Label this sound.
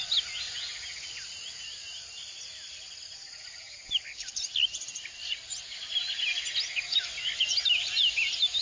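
birdsong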